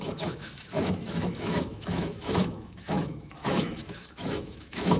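Allis-Chalmers D17 front wheel hub being twisted back and forth on its spindle: about eight rhythmic gritty scraping strokes as the seized hub grinds over the dirt- and rust-packed bearing.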